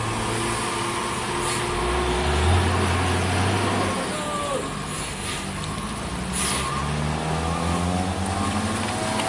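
Diesel engine of a box truck labouring slowly up a steep wet hairpin, its pitch climbing over the last few seconds, with short hisses of air about one and a half and six and a half seconds in.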